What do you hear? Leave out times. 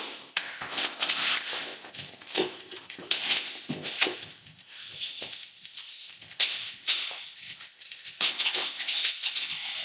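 A metal track-light rail being cut through at the ceiling.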